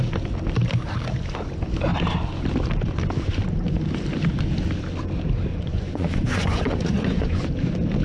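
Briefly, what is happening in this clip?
Wind rumbling on the microphone, with many small knocks and rustles as a fish measuring mat and a samsonfish are handled on a kayak.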